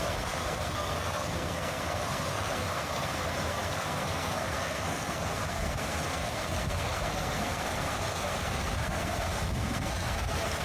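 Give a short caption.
Stream water rushing steadily over a small weir, with wind buffeting the microphone in low gusts.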